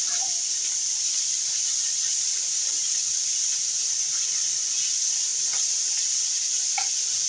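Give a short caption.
Leafy greens sizzling steadily in a stainless steel wok over a gas flame, a high, even hiss, with a few faint clicks now and then.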